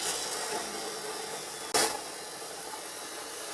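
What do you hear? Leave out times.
A few light knocks.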